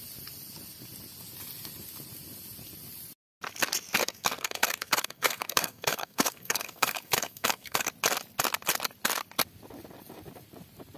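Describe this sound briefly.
Garlic cloves being pounded with a pestle in a plastic cup.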